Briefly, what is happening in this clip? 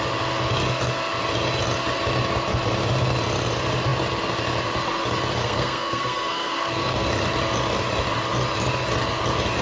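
Electric hand mixer running steadily, its twin metal beaters whisking eggs in a glass bowl.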